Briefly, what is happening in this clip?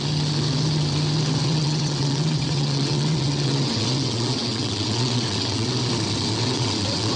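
Car engine idling steadily with a low, even tone.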